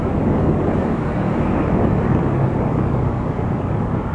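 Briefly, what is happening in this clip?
Small motorcycle engine running while riding through traffic, mixed with steady wind and road noise on the bike-mounted microphone.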